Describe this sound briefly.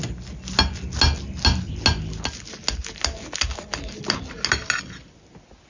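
A knife and a metal cake server cutting through a stack of pancakes on a ceramic plate.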